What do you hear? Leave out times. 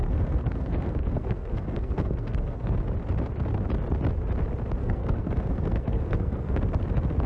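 Loud, steady wind rush buffeting the microphone on a Kymco Downtown 350i scooter held at its top speed of about 137 km/h, with the engine running flat out underneath.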